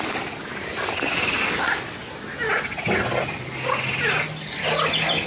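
Short animal calls repeating every second or so, some sliding in pitch and some buzzy trills, over a faint steady low hum.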